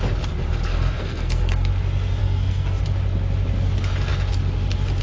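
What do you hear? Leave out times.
Cargo truck's engine idling steadily while acacia logs knock and clatter as they are thrown up and stacked on its bed.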